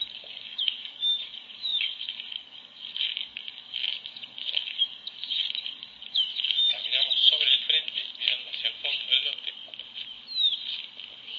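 Small birds chirping and calling in dry scrub: a busy, high-pitched chorus of short chirps and quick pitch glides.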